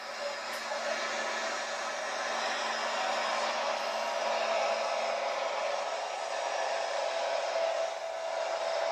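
Pulling tractor's engine running flat out as it hauls the weight sled, heard as a harsh, steady, noisy drone with a faint whining tone held through it.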